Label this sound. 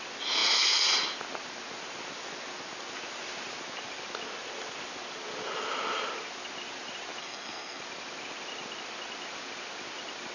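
sniff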